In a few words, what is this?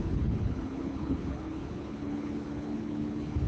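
vehicle engine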